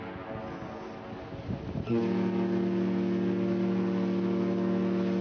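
Cruise ship Royal Viking Sun's whistle answering with one long, steady blast that starts about one and a half seconds in. Just before it, Black Watch's own ship's whistle cuts off at the very start.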